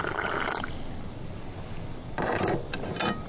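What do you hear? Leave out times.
Water poured from a camping cook pot into an insulated mug to make tea.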